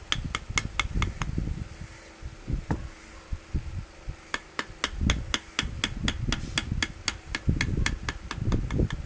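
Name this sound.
hammer and chisel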